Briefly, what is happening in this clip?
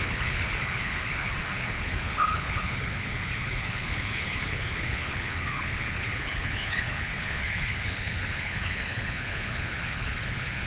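Road traffic noise from a congested road: a steady low rumble of vehicles under a constant hiss.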